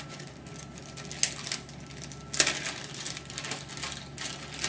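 Small plastic parts bag crinkling as it is opened and handled, with a few louder rustles about one and a half seconds in, at the middle, and near the end, as the replacement trolley wheels and screws inside are tipped out into a hand.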